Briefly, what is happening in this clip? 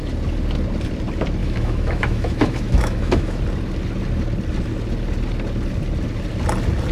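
Rope of a string of lobster pots being hand-hauled into a small boat over a steady low drone of the boat's idling outboard motor.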